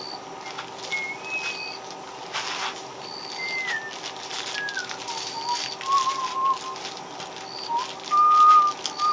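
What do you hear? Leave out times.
Soft grass broom swishing over a concrete floor.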